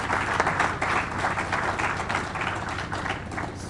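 Audience applauding, a dense patter of many hands clapping, heard fairly faintly and easing off near the end.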